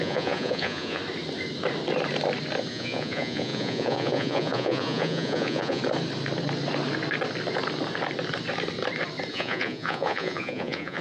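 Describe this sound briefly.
Soaked, softened bar of Lervia milk soap squeezed and kneaded in wet hands in a basin of foamy water: continuous wet squelching with many sharp, irregular clicks and crackles from the lather.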